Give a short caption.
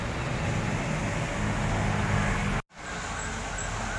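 Road traffic passing on a wet road.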